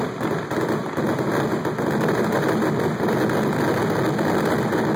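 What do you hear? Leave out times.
A barrage of fireworks.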